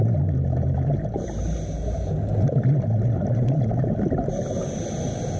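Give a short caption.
Scuba regulator breathing picked up underwater.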